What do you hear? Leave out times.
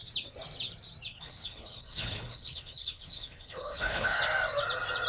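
Newly hatched Cornish Rock meat chicks peeping without pause.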